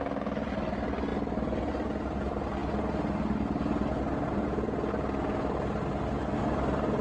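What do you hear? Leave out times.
A helicopter hovering low over the road, its rotor and turbine running steadily.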